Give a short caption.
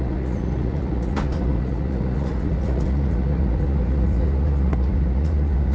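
Steady low cabin drone of an Airbus A321 airliner on the ground, with a constant hum and a few faint clicks.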